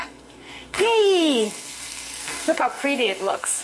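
Food sizzling in a frying pan on a stove, a faint steady hiss that starts about a second in. A voice with falling pitch sounds as the sizzle begins, and a few words are spoken over it near the end.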